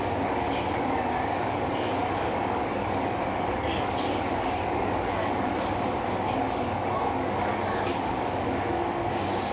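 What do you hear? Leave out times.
Interior running noise of a Fukuoka City Subway 1000N-series train, with its Hitachi three-level IGBT-VVVF drive, under way in a tunnel: a loud, steady rumble of wheels, motors and car body.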